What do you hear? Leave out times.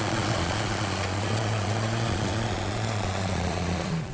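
Jeep Cherokee XJ engine holding steady revs as it pulls through deep mud.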